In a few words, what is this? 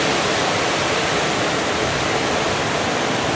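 wind in trees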